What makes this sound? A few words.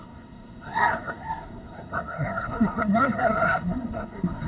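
people shrieking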